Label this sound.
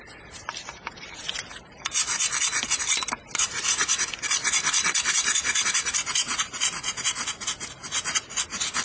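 knife scraping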